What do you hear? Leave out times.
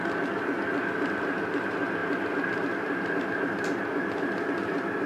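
Model railway diesel locomotive hauling a train of wagons along the layout's track: a steady motor whine over the rumble of small wheels on rail.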